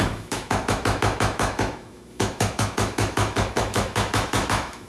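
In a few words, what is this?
syringe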